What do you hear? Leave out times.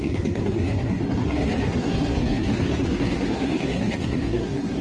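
Double-stack intermodal freight train rolling past, its container cars making a steady noise of steel wheels on the rails.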